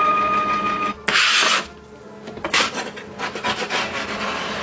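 Hand scraper tool being dragged across a worn MDF CNC wasteboard in several scraping strokes, the longest running through the second half. A steady high-pitched tone sounds for about the first second.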